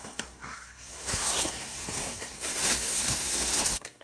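A crow cawing once, early on. From about a second in, a loud steady rustling noise comes in over it.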